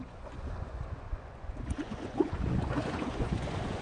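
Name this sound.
wind and surf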